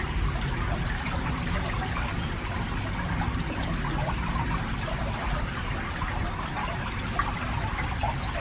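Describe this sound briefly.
A shallow stream trickling and babbling over stones in a concrete-walled channel, under a steady low rumble of traffic from a busy road and bridge nearby.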